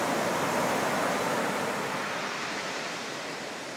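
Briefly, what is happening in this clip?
Storm surf breaking on a pebble beach.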